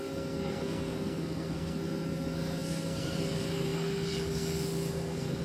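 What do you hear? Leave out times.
The crane's 1430 kW Cat diesel engine running steadily under load while the hoist winch lifts a 100-ton test load.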